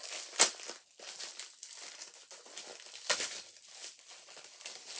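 Plastic wrapping crinkled and torn open by hand, with two sharp louder crackles, about half a second in and again about three seconds in.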